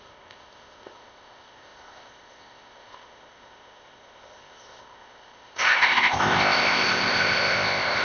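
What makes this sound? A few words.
motorcycle engine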